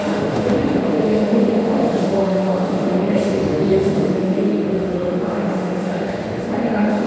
A blurry conversation in the extremely reverberant Hepworth Wakefield museum.
(zoom H4n)